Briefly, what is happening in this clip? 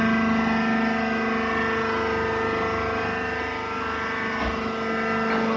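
Hydraulic baler's power unit (electric motor and hydraulic pump) running with a steady hum and whine.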